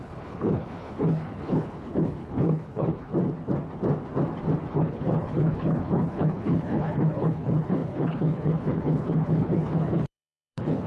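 Steam locomotive exhausting hard as it pulls away, the chuffs quickening from about two to about four a second. The sound cuts out completely for about half a second near the end.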